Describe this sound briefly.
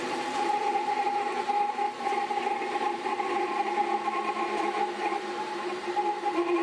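Storm Vulcan 15A crankshaft grinder running, its grinding wheel giving a steady whine, with the rasp of a diamond radius dresser being passed across the wheel's edge to form the corner radius.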